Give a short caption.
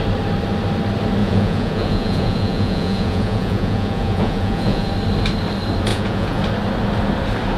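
Running sound inside a KiHa 40 diesel railcar as it pulls into a station: steady rumble of the diesel and the wheels on the rails.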